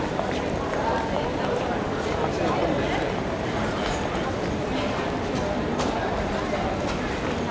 Main Station, Utrecht, Niederlande - steps and cases
recorded on a bench, microphone next to the floor - after the sound next to this one...